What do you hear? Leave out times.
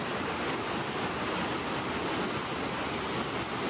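Whitewater rapids rushing loudly over rocks, a dense, unbroken roar of heavy, foaming flow.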